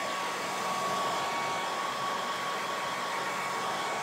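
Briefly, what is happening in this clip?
Handheld hair dryer running steadily: a hiss of blown air with a high, steady motor whine, drying a wet watercolour painting.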